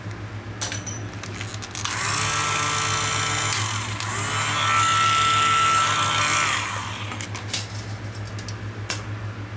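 Mini electric drill run twice, about two seconds each. Each time the motor whines up to speed, holds a steady high whine and winds down when released; the second run is louder. A few light handling clicks come before and after.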